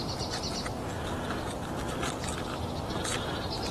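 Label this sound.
bird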